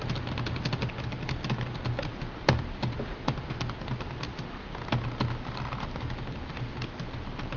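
Fingers typing on a laptop keyboard: a quick, uneven run of soft key clicks, with one louder key strike about two and a half seconds in. A low steady hum sits underneath.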